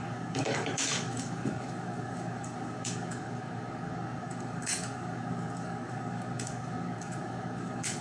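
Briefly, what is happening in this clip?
Hairstyling tools being handled: a few scattered sharp clicks.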